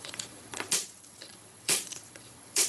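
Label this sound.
plexiglass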